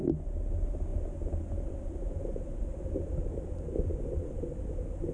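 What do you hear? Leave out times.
Muffled, low rumble of river water heard through a submerged camera housing, with the high sounds cut away.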